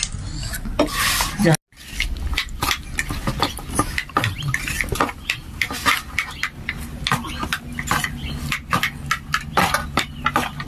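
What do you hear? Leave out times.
Wheat-flour dough being kneaded by hand in a stainless-steel bowl: irregular clicks, taps and scrapes of fingers and dough against the metal.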